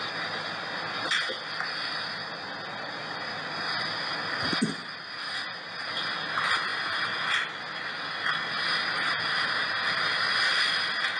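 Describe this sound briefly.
Steady hiss of a surveillance camera's recorded audio played back through a phone's speaker, with scattered faint clicks and knocks.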